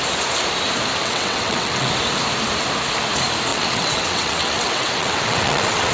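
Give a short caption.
Steady rain falling.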